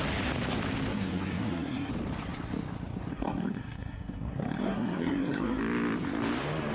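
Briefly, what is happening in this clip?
Motocross dirt bike engine being ridden hard round a track, its revs climbing and dropping again and again through gear changes and throttle, with wind noise on the on-board microphone.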